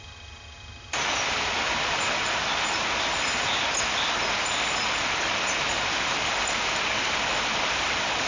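Outdoor waterside ambience: a steady, even hiss with faint, scattered high bird chirps, cutting in suddenly about half a second in and cutting off just before the end.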